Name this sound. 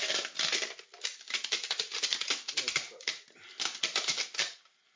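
pellet grinder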